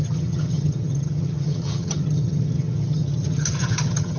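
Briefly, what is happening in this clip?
A person chewing French fries.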